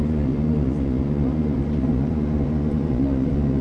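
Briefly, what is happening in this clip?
City bus driving at a steady pace, heard from inside the passenger cabin: a steady drive hum with held tones over low road and tyre rumble.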